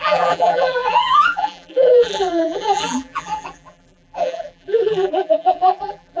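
Young child laughing and squealing in high-pitched bursts that slide up and down in pitch, then a run of quick short giggles after a brief pause.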